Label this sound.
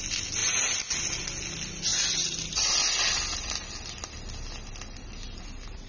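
hiss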